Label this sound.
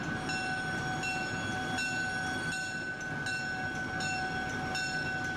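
train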